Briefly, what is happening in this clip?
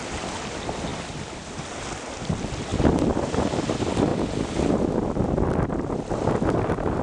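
Strong wind buffeting the microphone in gusts, with a few brief lulls, over the rush of a rough, wind-whipped sea.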